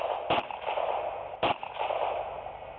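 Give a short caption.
Repeated single gunshots.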